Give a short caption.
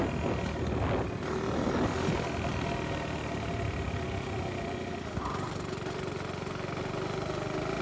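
Small motor vehicle engine running steadily as it is ridden along.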